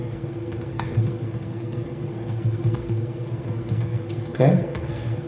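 Typing on a computer keyboard: a run of light, irregular key clicks, with a faint steady hum underneath.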